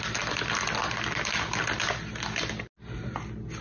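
Plastic bacon packaging crinkling as a slab of bacon is pulled out of it, a quick run of small crackles that cuts off abruptly about three seconds in.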